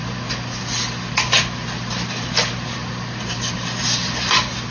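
A small pocket knife scratching and picking at the packaging of a boxed makeup palette: a few faint short scrapes and clicks, with a sharper click about four and a half seconds in.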